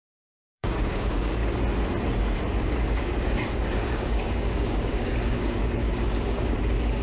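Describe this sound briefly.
Vegetable broth in a steel pot bubbling as it comes to the boil, over a steady low hum.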